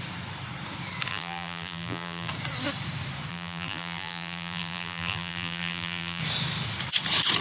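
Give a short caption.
Monkeys moving about in branches: scattered sharp clicks and rustles of twigs and leaves.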